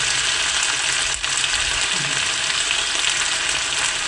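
Sweet potato strips and ground pork sizzling as they stir-fry in a hot wok, a steady hiss with a few faint clicks and one sharper tick about one and a half seconds in.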